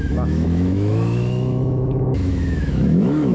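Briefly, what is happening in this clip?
Small stunt motorcycle engine revved up and down again and again as the throttle is opened and shut while the bike rolls slowly, the blips of throttle used in learning to lift the front wheel.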